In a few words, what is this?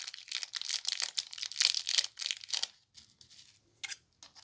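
candy wrapper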